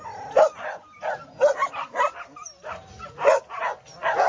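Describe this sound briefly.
Many dogs barking at once in a dense chorus of overlapping barks.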